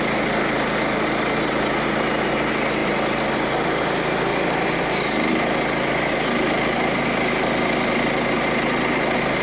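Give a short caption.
Frontier OS27 bandsaw mill's small gasoline engine running steadily at full throttle while the band blade cuts through a wooden block.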